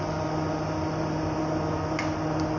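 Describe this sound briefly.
Steel spoon stirring a potato stir-fry in a nonstick frying pan, the food sizzling, with a few sharp clinks of the spoon against the pan over a steady hum.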